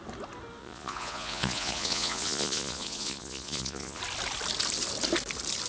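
Water splashing and trickling as seawater is poured over a kayak to wash it down, with two sharp knocks on the hull, one about two seconds in and one near the end.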